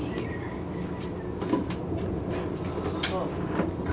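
A steady low rumble with faint murmuring voices and a few light clicks over it.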